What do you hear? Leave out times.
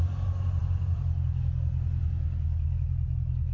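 Low, steady exhaust rumble of a classic Chevrolet Chevelle's engine as the car rolls slowly past at low speed.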